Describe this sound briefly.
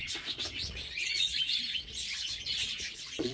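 Budgerigars chattering and chirping without a break, many birds overlapping in a dense, high warble.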